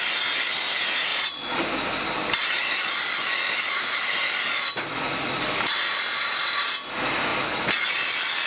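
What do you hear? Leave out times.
Steel cleaver blade ground against a spinning motor-driven grinding wheel: a loud, steady, high grinding hiss.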